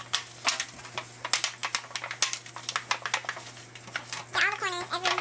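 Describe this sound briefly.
Thin disposable aluminium foil pan crinkling and crackling as butter is rubbed around inside it with a paper towel: a busy run of short, sharp crackles.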